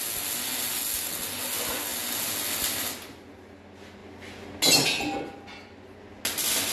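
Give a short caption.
MIG welding arc crackling steadily on steel.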